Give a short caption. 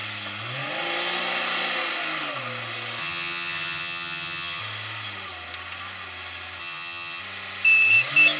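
Komatsu WA350 wheel loader's diesel engine revving up and dropping back again and again as it works.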